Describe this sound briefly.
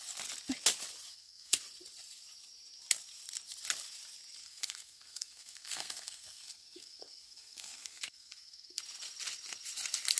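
Leaves rustling and fruit stems snapping as small fruits are picked by hand from a tree branch, in irregular crackles, over a faint steady high insect drone.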